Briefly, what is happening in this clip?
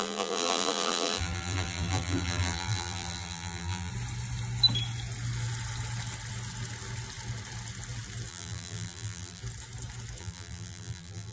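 Meatballs and sliced mushrooms sizzling in a reducing sauce in a small frying pan, turned with chopsticks that click against the pan now and then.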